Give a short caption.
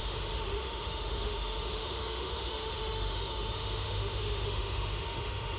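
Storm wind noise: a rushing hiss that swells and fades slowly with the gusts over a low rumble, with a faint steady tone throughout.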